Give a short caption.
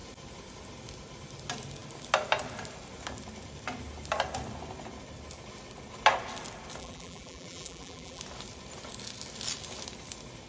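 Sausages sizzling steadily in hot oil in a non-stick frying pan, with a few sharp metallic clicks as metal tongs knock against the pan while turning them.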